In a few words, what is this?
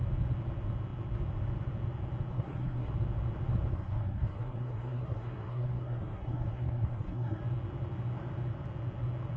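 rumble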